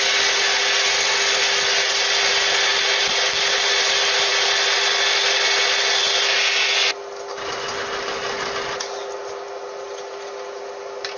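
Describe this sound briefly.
Drill press motor humming steadily while a twist drill cuts into a round metal workpiece.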